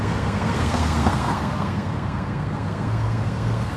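Car traffic on a city street, a steady low engine hum.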